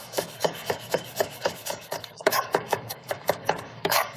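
Chef's knife chopping garlic on a wooden cutting board: a steady run of knocks, about four a second, as the blade mince-chops the cloves.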